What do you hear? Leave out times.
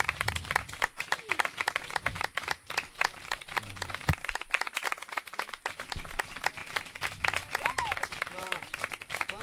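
Audience applauding.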